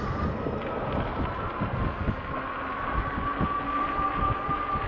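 Ecotric 20-inch e-bike's hub motor whining steadily while riding, its pitch creeping slightly upward, over wind on the microphone and knocks from bumps in the road.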